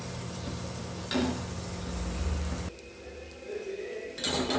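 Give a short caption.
Steel spatula scraping and knocking against a metal pot as onion-and-spice masala is stirred and fried in oil.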